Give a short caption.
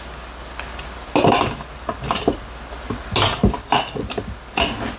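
A jar opener clinking and knocking against the metal lid of a home-canned pint jar of ham in a string of sharp, irregularly spaced clicks, as a tight lid is worked loose.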